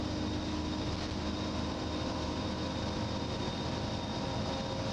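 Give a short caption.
Volvo B7LA articulated bus heard from inside while under way: its rear-mounted 7-litre six-cylinder diesel and drivetrain run with a steady drone over road rumble.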